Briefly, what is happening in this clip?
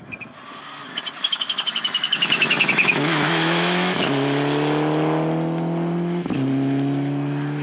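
Rally car engines at full throttle. A Peugeot 206 rally car revs hard, its revs rising and dropping sharply through gear changes and lifts.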